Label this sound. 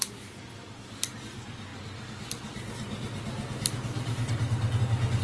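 water tap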